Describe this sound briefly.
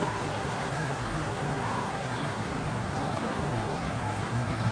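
Steady outdoor background hum, typical of distant urban traffic, with a few faint, very short high-pitched sounds scattered through it.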